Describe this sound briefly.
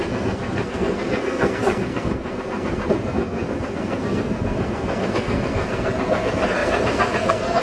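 Passenger train hauled by steam locomotive 3642, a C36-class 4-6-0, heard from inside a carriage: a loud, steady running noise of wheels on the rails.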